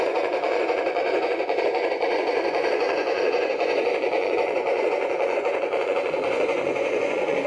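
SoundTraxx Tsunami2 sound decoder in a G-scale Bachmann two-truck Shay playing steady, fast steam-exhaust chuffing through the model's speaker as the locomotive runs, mixed with the running noise of its wheels and gears on the track.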